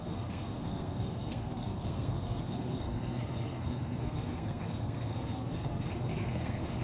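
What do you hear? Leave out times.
Insects chirring steadily and high, with scattered sharp knocks and taps at irregular intervals.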